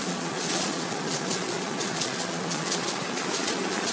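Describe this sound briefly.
2006 Komori Lithrone S29 (LS 529+C) five-colour sheet-fed offset press with coater running: a steady mechanical din with quick, fine clicking throughout.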